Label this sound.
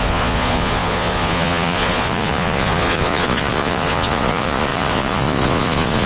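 cat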